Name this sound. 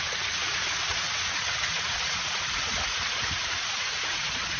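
waterfall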